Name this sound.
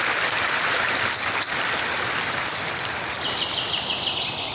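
stream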